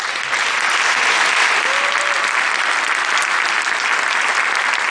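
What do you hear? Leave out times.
Theatre audience applauding.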